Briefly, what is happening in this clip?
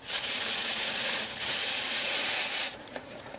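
Kitchen handling of a delivered seafood hot pot.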